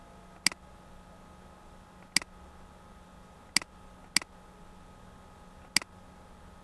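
Computer mouse button clicking five times at uneven intervals, two of them in quick succession a little past the middle, over a faint steady hum.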